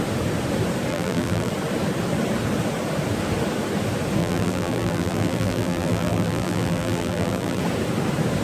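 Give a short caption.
Waterfall plunging down a rock face into a pool: a steady, loud rush of falling water.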